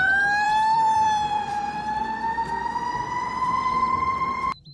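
Fire truck siren wailing, its pitch dipping and then climbing slowly and steadily. It cuts off abruptly near the end.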